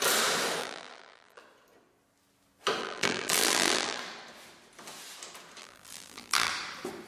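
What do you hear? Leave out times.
Cordless 3/8-inch impact wrench run in three bursts, loosening the battery terminal and hold-down bolts on a Toyota Tacoma.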